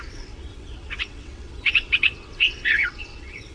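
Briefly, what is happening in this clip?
Red-vented bulbuls calling: short, sharp chirping notes repeated in quick clusters.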